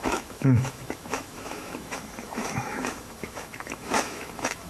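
A person chewing crispy fried pork belly (chicharrón) with small, scattered crunches. A short hummed "mm" of enjoyment comes about two thirds of a second in.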